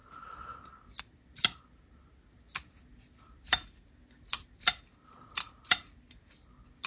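Vosteed Valkyrie button lock folding knife being flicked open and shut over and over: about ten sharp metallic clicks, several in quick pairs, as the blade fires open into lock and snaps closed.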